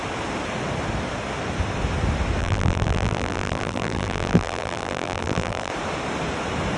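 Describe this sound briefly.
Fast mountain river rushing over boulders in a steady roar of white water, with gusts of wind buffeting the microphone.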